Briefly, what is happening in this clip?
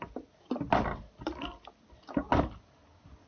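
A capped, partly filled plastic water bottle thudding down on a wooden table in bottle-flip attempts.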